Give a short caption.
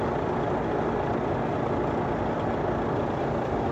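Heavy diesel machinery of a container forklift and truck running steadily.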